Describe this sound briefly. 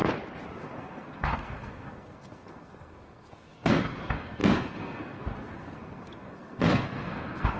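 Aerial fireworks bursting overhead.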